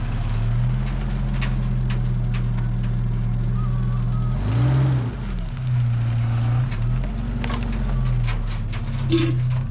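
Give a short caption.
A motor running steadily with a low hum.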